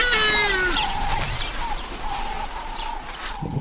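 A single animal call in the first second, its pitch falling at the end, followed by faint steady natural background.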